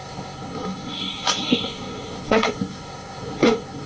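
Clicks and knocks of angle-grinder parts and a screwdriver handled on a workbench during disassembly. A brief high metallic ring sounds around a light click about one and a half seconds in, then come a louder double knock about halfway and a single sharp knock near the end.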